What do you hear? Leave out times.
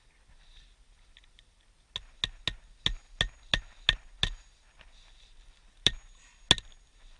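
A flat bar scraping against asphalt shingles in two stretches.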